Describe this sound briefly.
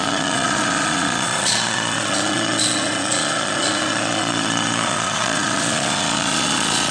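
Hydraulic shop press with its pump motor running steadily as the ram comes down onto a cast bearing flange to press the bearing out.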